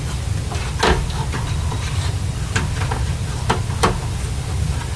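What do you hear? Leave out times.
Scattered small clicks, taps and rubbing as a TRS-80 Model III keyboard assembly is handled and fitted over the computer's case.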